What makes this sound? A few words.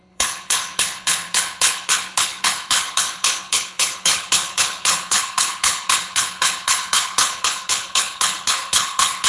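hammer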